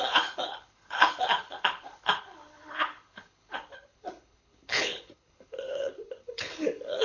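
A man blubbering: loud, ragged sobs and gasps in bursts, turning into longer wavering wails in the last few seconds.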